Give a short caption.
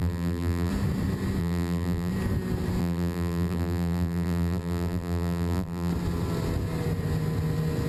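Snowmobile engine running loud and steady at cruising speed, heard from the rider's seat.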